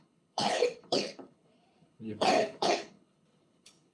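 Coughing: two pairs of short coughs, the second pair about a second and a half after the first and a little louder.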